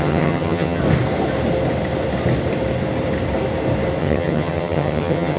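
Passenger train running at speed, heard from inside the carriage: a steady rumble of wheels on the rails with a faint constant whine and one louder knock near the end.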